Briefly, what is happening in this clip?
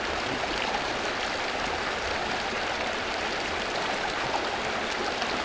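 Steady rush and splash of water pouring from inlet pipes into concrete trout raceways, a continuous flowing-water sound without change.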